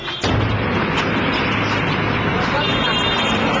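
Street traffic noise: vehicle engines and road noise with a steady low hum, starting abruptly about half a second in.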